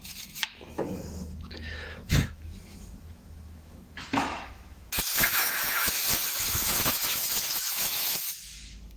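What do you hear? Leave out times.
Hand wire brush scrubbing rust and grime off a VW Caddy Mk1's front brake caliper carrier, in quick irregular scraping strokes.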